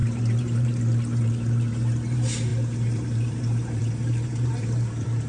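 Manitowoc SD0852A cube ice machine running: a loud steady low hum that pulses slightly, with the sound of water running through the machine. A short sharp noise comes about two seconds in.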